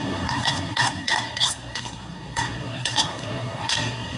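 A metal spoon clinking and scraping against bowls in a quick, irregular series of sharp taps as chopped fenugreek and coriander leaves are scraped out into flour.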